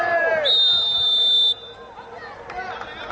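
Referee's whistle blown once, a single steady high-pitched blast of about a second that starts and cuts off sharply, with players shouting on the pitch before and after it.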